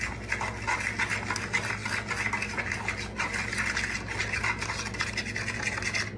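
Whisk beating a liquid dressing of oil, vinegar, sugar and ramen seasoning in a bowl: quick, continuous strokes, scraping and ticking against the bowl.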